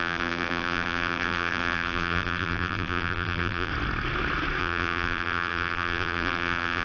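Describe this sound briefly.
Dirt-track modified race car's V8 engine at racing speed, heard from on board the car.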